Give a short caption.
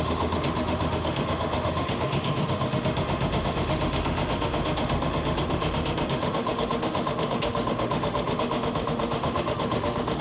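Brother NS1250E embroidery machine stitching the placement outline and zipper tack-down of an in-the-hoop zippered bag on hooped cutaway stabilizer. A few separate clicks as it starts.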